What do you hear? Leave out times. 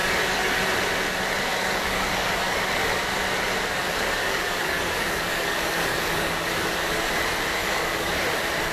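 Dynam Hawk Sky RC plane's electric motor and propeller, heard from the onboard camera in flight: a steady, loud drone mixed with wind rush.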